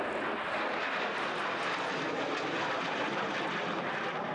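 Swing-wing military jet flying overhead, its engines making a loud, steady rushing noise.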